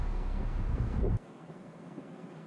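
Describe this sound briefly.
Wind buffeting a camera mounted on the outside of a moving car, over the car's road noise: a loud, steady rush.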